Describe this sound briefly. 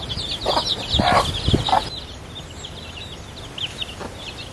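Chickens clucking and chirping.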